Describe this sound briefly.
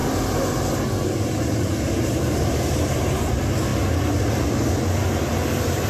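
Dirt late model race cars' V8 engines running hard around the track in a continuous loud drone.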